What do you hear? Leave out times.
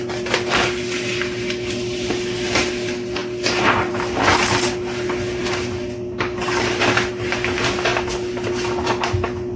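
Plastic release film being peeled back from a diamond-painting canvas and the canvas handled.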